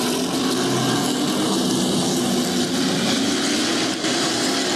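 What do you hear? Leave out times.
Pack of Pro Truck race trucks' engines running at racing speed around a short paved oval. The engine note rises and falls in pitch again and again as the trucks accelerate and lift through the laps.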